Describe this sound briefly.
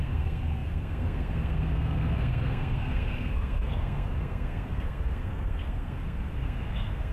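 Steady low background rumble.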